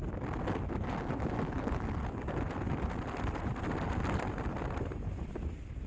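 Wind buffeting the microphone over the steady low rumble of a car in motion.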